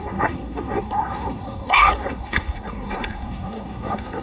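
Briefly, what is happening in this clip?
Young puppies whimpering and squeaking, a string of short high cries in clusters with quieter gaps between, over a faint steady hum.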